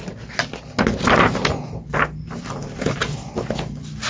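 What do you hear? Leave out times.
A large glossy fold-out poster being folded and pressed back into an art book.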